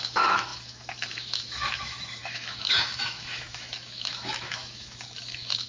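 Irregular plastic clicks and knocks from a ball-in-track cat toy as a cat bats at it with its paw, the loudest knocks about half a second and two and a half seconds in.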